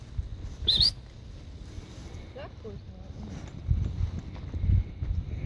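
A single short, high, rising chirp or whistle about a second in, the loudest sound here, followed by soft low thuds and rustling of footsteps through dry grass.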